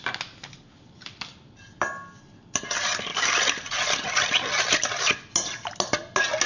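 Wooden spoon stirring dry yeast into sugar water in a stainless steel bowl, scraping and clicking against the metal from about two and a half seconds in. Before that, a few light clicks and one short metallic ring.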